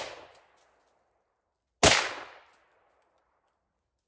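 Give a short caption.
Suppressed AR-15 (stock Geissele Super Duty) firing through an Anechoic 223 titanium suppressor.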